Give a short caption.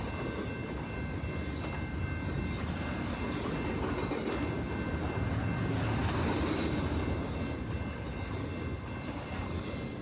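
A freight train rolling past, loud and steady throughout, its wheels clicking over rail joints, with a rumble underneath and a thin, steady high-pitched ringing from the wheels on the rails.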